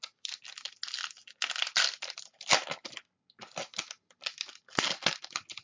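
Foil trading-card pack wrapper being torn open and crinkled by hand, in irregular bursts of crackle with a few sharper snaps.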